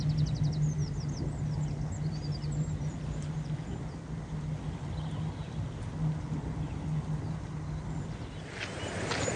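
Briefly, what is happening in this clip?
Outdoor ambience of small birds chirping over a steady low hum.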